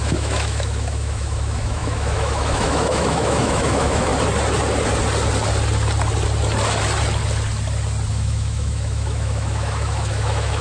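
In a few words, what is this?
surf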